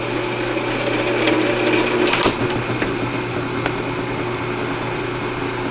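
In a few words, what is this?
drill press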